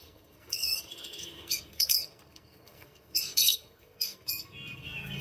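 Caged doves pecking seed from small paper feed cups: short, irregular dry rustles and clicks, about eight in all, with a faint high twittering in the background.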